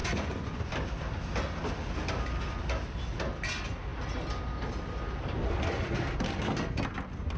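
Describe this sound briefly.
Scrap yard din: scrap metal appliances clanking and knocking as they are handled, over a steady low rumble.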